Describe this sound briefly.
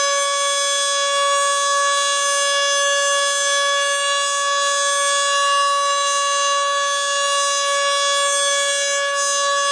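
Federal Signal Model 2 electromechanical siren running at full speed on a test, holding one steady, loud wailing tone with no rise or fall.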